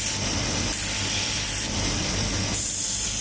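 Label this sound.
grinding wheel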